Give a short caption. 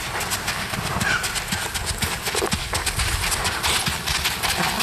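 Hoofbeats of a ridden horse moving over a sand arena, a steady run of soft thuds that grows louder as the horse comes close.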